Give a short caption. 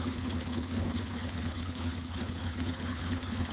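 1939 Triumph Tiger 100's 500cc parallel-twin engine idling steadily through its exhausts.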